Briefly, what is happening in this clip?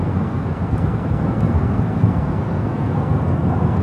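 Road and engine noise heard inside a car's cabin at highway speed.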